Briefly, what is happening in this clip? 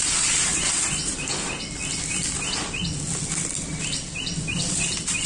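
Dry red-dirt-coated sand-cement chunks crumbling between fingers: a gritty crunching with the patter of grit and dust falling onto the floor. A bird chirps in short quick runs of notes several times in the background.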